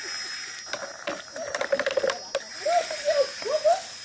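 Plastic bottle and small plastic cup clicking and crackling in the hands while lime vinegar is poured, a quick run of sharp clicks in the middle. Faint voices in the background.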